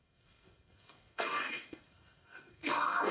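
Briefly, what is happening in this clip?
A man coughing.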